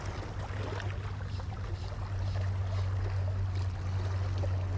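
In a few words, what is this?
waves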